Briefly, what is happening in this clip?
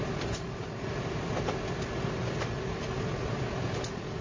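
Steady drone of a Liebert precision cooling unit running, its airflow carrying a constant hum. A few brief clicks and taps come through it, from hands and tools working on contactor wiring in the open electrical panel.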